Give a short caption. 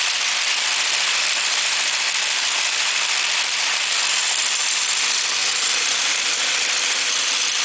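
A homemade magnet generator machine running fast: a bread-mixer motor drives plastic gears and a row of rocking arms that trip magnets, making a steady, dense mechanical clatter.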